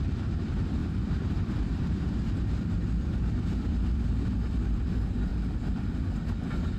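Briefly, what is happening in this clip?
A container freight train's flat wagons rolling past close by.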